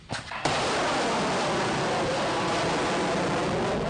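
Missile launch from a Bastion-P coastal launcher, an Onyx anti-ship cruise missile leaving its tube on its solid-fuel booster. The launch comes in suddenly about half a second in, then the booster's rushing noise holds steady.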